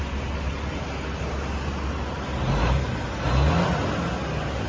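Heavy diesel engine of a Kenworth T800 truck tractor idling with a steady low hum, swelling briefly twice, about three and three and a half seconds in, as the engine note rises.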